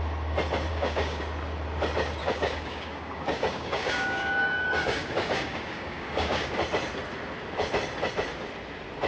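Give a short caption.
Container wagons of a freight train rolling past behind a DF200 diesel-electric locomotive.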